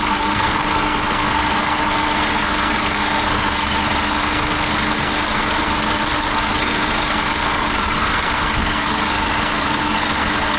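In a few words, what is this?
diesel engine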